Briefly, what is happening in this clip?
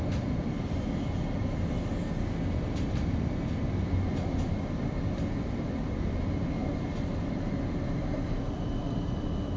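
Light rail tram running between stops, heard from inside the cabin: a steady low rumble of wheels and running gear.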